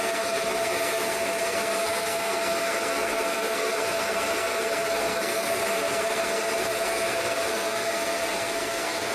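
Steady whir of a laser engraving machine's cooling fan, an even rushing noise with a constant hum-like tone, idling while the red aiming pointer is on and no marking is being done.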